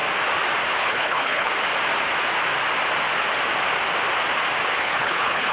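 Steady, even hiss of background noise with no other sound, no clicks or changes in level.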